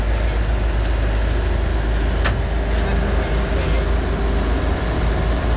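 The heavy diesel engines of a LeeBoy 8515B asphalt paver and a dump truck run steadily at close range, with a low, continuous rumble. There is one sharp click about two and a half seconds in.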